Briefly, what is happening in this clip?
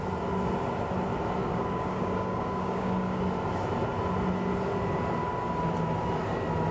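Duewag B80D light-rail car under way: a steady rumble of wheels on rail with whining tones from the drive.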